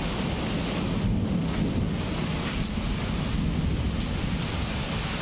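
Heavy rain pouring down during a hailstorm: a steady hiss with a deep, uneven rumble underneath.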